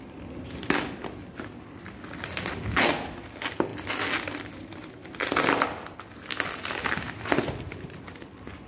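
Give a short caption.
Plastic bubble wrap crinkling and rustling in irregular bursts as it is cut open with a knife and pulled off a package.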